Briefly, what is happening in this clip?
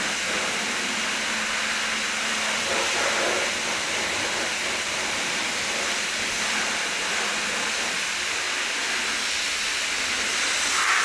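Pressure washer spraying water onto a car: a steady, unbroken hiss.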